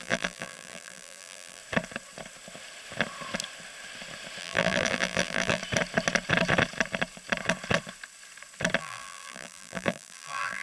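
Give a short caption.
Mountain bike rattling over a rough, rocky dirt trail.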